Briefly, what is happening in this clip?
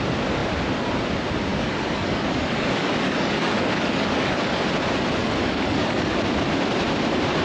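Ocean surf breaking and washing up the beach.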